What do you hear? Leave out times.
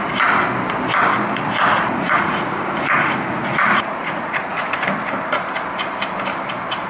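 Chef's knife cutting garlic on a wooden cutting board.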